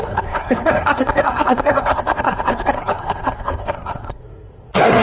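A man laughing loudly and maniacally in a long run of rhythmic 'ha-ha' bursts, stopping about four seconds in. After a short silence, a sudden loud crash-like burst hits near the end.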